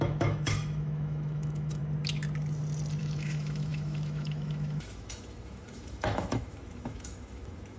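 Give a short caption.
A few sharp clicks.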